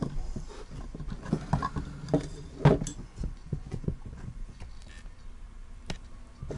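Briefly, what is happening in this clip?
Hand screwdriver and small metal tools working on a small plastic portable speaker box, with clicks, scrapes and knocks against the case.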